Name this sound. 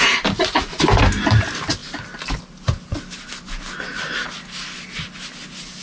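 petting dog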